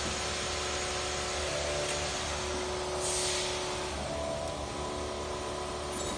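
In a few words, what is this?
machinery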